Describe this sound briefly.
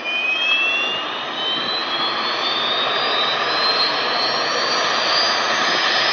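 AgustaWestland AW139 helicopter's turboshaft engines spooling up.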